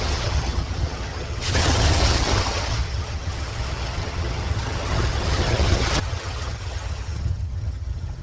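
Sea surf washing in at the shoreline, with wind buffeting the microphone in a steady low rumble. A wave's hiss swells about one and a half seconds in and dies down about four seconds later.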